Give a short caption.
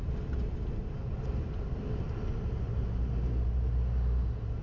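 Inside a moving truck's cab: steady drone of the engine at highway cruise with road and tyre noise.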